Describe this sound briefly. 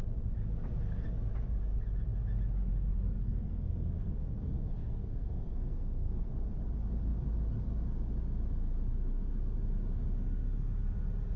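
Steady low rumble of a passenger van driving, heard from inside the cabin: engine and road noise.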